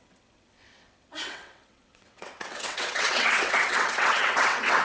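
Audience applause in a small theatre, breaking out about halfway through as a dense patter of many hands clapping, after a short quiet stretch with one brief sound.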